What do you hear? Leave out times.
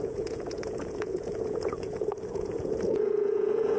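Underwater recording: a steady droning hum from a boat engine carried through the water, peppered with small clicks and crackles.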